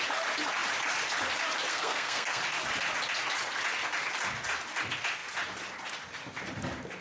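Audience applauding, a dense clatter of many hands that gradually dies away and stops near the end.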